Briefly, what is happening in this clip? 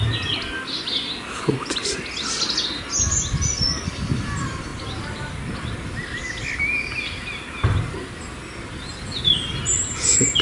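Small birds chirping and singing in short calls and trills.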